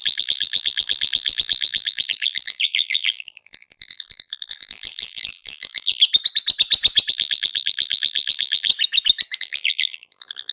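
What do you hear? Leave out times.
A lovebird gives a brief loud burst and a few short calls.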